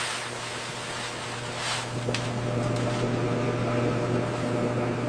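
Potato chip seasoning drum running with a steady hum, under the hiss of chips pouring and tumbling in the drum, with a couple of light clicks about halfway through.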